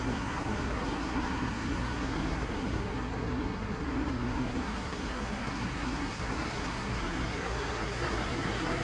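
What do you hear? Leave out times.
Central heat pump outdoor units running in cool mode, the OxBox unit closest: a steady compressor hum with a few low hum tones under the even rush of the condenser fan.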